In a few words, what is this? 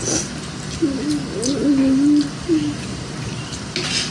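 humming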